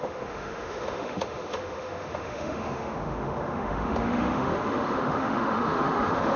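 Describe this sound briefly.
Mazda RX-8's two-rotor Renesis rotary engine and tyre noise heard from inside the cabin while driving.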